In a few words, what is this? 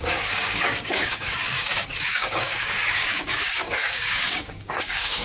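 hand plane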